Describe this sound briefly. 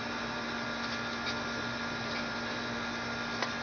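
Hammer striking the rusted brake drum and hub of an old electric golf cart wheel.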